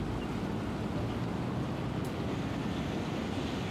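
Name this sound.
traffic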